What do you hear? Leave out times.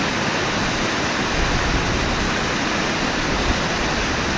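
Steady rush of the Brooks River's flowing water, an even hiss-like roar with no pauses, with a few brief low bumps.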